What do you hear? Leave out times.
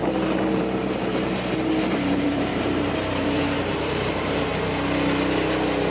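Cat CB10 tandem asphalt roller's diesel engine running steadily as the roller works fresh asphalt.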